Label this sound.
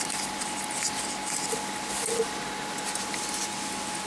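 fly tying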